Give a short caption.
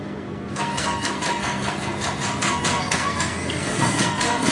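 Brother industrial straight-stitch sewing machine stitching in a rapid, even rhythm of needle strokes.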